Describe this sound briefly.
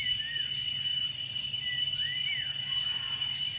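Insect chorus.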